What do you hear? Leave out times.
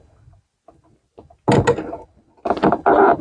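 Wrenches working a nut loose on a 12-volt battery cable terminal: intermittent metal clicks, scrapes and handling knocks, with pauses between efforts.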